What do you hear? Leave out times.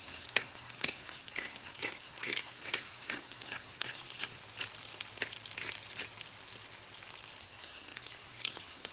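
Pepper grinder twisted by hand, cracking black peppercorns over a pan of cooking baby spinach.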